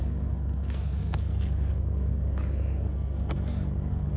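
Aircraft engine running steadily, a low, even drone.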